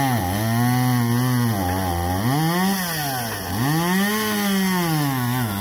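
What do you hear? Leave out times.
Small two-stroke chainsaw cutting into an upright log, its engine pitch swinging up and down over and over as the throttle is worked, and falling away toward idle a few times before revving up again.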